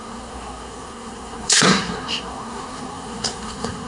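A single sharp crack of an arrow being shot from a bow, a little under two seconds in, followed by a few faint clicks.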